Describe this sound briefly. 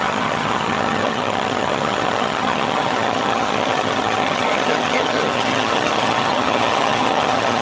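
Norfolk Southern diesel locomotives hauling a coal train approach, their rumble growing steadily louder.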